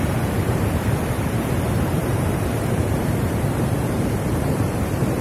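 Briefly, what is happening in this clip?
A fast mountain river rushing through white-water rapids over boulders: a steady, unchanging rush of water.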